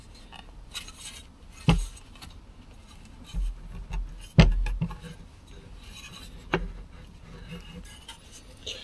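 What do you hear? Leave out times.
Steel chopper blade and wooden hatchet handle knocking and scraping together as the blade is worked in and out of its cut slot to test the fit: a string of irregular sharp knocks with faint rubbing between them.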